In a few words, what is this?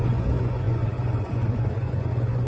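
motor scooter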